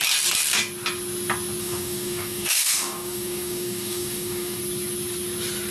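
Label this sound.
hand tools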